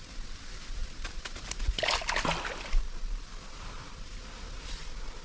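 Water sloshing at the bank with a short splash about one and a half seconds in, among a few clicks and rustles of handling.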